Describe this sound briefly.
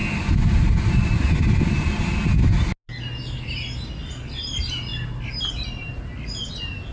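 Many small birds chirping and twittering in quick, overlapping calls, cut off abruptly in a few places.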